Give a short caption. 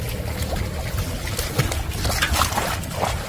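Shallow water splashing and sloshing as someone wades through a flooded field, with many small irregular splashes over a steady low rumble.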